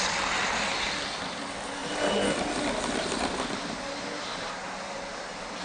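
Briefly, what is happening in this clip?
Hornby OO gauge model trains, a Class 390 Pendolino and a Class 43 HST running on DC, whirring and rattling along the track. The sound swells loud several times as a train passes close by, with a few sharp clicks over the rail joints and points.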